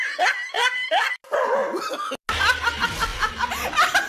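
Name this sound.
laughter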